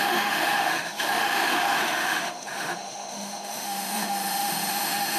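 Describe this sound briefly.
A hand-held turning tool hollowing out the inside of a wooden vessel spinning on an electric wood lathe: a continuous rasping cut as shavings fly off.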